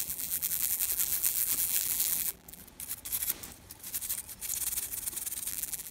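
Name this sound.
toothbrush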